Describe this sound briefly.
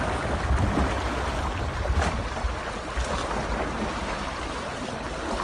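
Wind buffeting the microphone over the steady rush of water along the hull of a small trimaran under sail in light wind. Now and then a brief slap or knock stands out.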